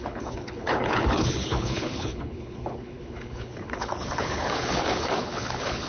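Paper rustling and crinkling with small knocks as anchor charts and posters are handled and pulled down from a wall, loudest about a second in.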